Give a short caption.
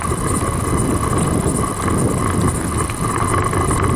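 Bicycle rolling fast over a dirt and gravel trail: continuous tyre rumble with small jolts and rattles, picked up by a body-worn action camera.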